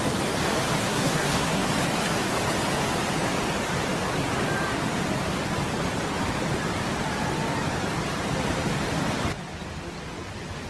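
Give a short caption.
Waterfall and white-water rapids rushing.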